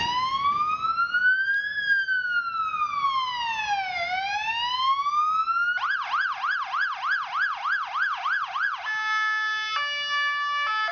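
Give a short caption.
Scania P410 fire engine's siren cycling through its modes.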